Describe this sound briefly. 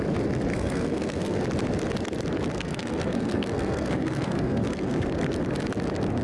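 Steady wind rush over the microphone of a 2007 Triumph Sprint ST 1050 inline-triple motorcycle cruising at a constant speed on a wet road, with engine and road noise beneath it.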